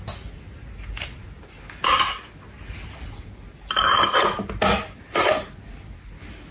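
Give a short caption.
Lids being put on filled glass jars of marmalade and the jars handled on a metal baking tray: a handful of separate clinks and knocks.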